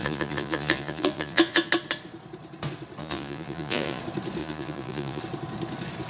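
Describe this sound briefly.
Electric mixer running steadily, beating cake batter as the flour and baking powder are incorporated, alternating with the liquid.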